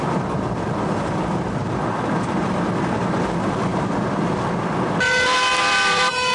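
Tyre and wind noise of a car driving along a highway, then car horns honking in long, steady held blasts from about five seconds in, with a short break about a second later. The horns are a wedding convoy's celebratory honking.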